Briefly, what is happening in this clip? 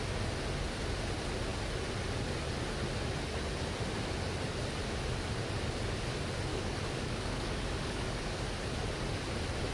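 Mountain torrent rushing steadily over boulders and small cascades, a constant even rush of water with no change.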